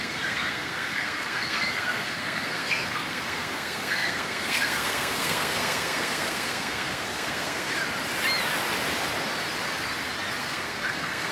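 Ocean surf: a steady, even rush of breaking waves, with a few faint short bird calls above it.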